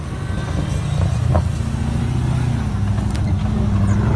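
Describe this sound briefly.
Engine of a roll-caged Land Rover trials vehicle running at low revs as it crawls down a steep bank, growing steadily louder as it comes close.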